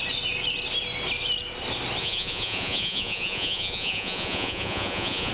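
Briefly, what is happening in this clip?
Chorus of small songbirds around the nest tree: many overlapping high chirps and short songs, continuous and fairly even in level.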